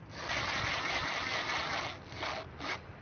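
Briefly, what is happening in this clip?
Cordless drill driving screws into wood.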